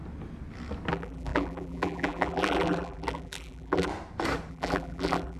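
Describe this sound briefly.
Irregular plastic clicks and knocks, with some scraping, as a dishwasher's rear leveling leg is turned down by its adjustment screw.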